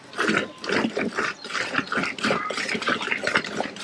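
Milk squirting into a steel pail as a cow is hand-milked from both sides, in regular spurts about three a second.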